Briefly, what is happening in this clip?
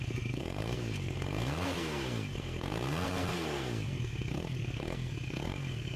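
Aprilia RS 125 engine running at a steady idle.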